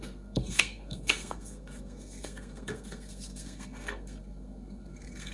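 Scissors cutting through thin card: a few separate quiet snips, spaced irregularly, with light rustling of the card between them.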